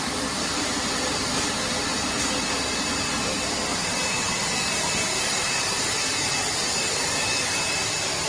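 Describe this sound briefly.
Air bubble film blowing machine running: a steady, noisy mechanical drone with a faint high whine.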